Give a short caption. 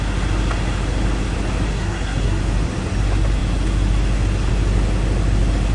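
Wind blowing across the microphone as a thunderstorm approaches, a steady low rumble of buffeting.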